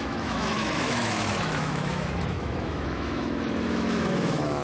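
Single-engine propeller airplane flying low overhead, its engine drone falling in pitch as it passes.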